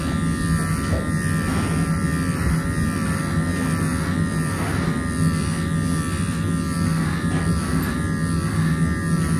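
Cordless electric horse clipper buzzing steadily as it trims long guard hairs from a horse's hind leg.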